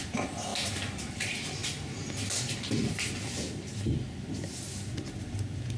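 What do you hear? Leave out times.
Scattered light clicks, rustles and knocks of a handheld camera being moved and handled.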